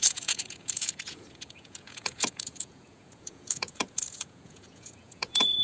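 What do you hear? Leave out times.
Small crystals and stones clicking and clinking against one another in a hand, in quick scattered clusters.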